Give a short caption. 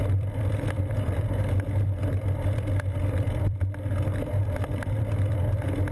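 Wind and road noise on a seat-post-mounted GoPro Hero 2 in its housing while cycling: a loud, steady low rumble with a few faint ticks from bumps in the road.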